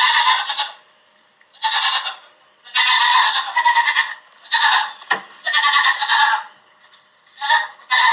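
A baby goat (kid) bleating repeatedly in high-pitched calls, about eight bleats of varying length with short pauses between them.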